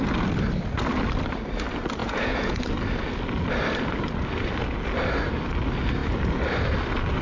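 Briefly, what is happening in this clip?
Mountain bike ridden fast down a dirt trail.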